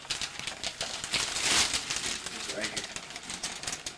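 Wrapping paper rustling and crinkling in short scratchy bursts, loudest about two seconds in, as a child claws at a large gift-wrapped box, struggling to tear the paper open.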